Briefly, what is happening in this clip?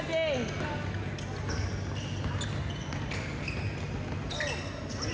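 Basketball being dribbled and bouncing on a hardwood gym court during a game, a run of repeated thuds, with players and spectators calling out around it in the gym.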